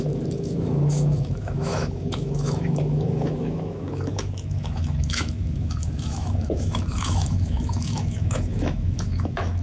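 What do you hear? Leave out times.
A person chewing and biting into battered fried chicken and pancit canton instant noodles, with frequent short, sharp crunches.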